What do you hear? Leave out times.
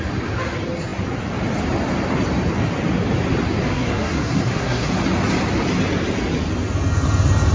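Freight trains passing: steel wheels of rail cars rolling over the track with steady noise.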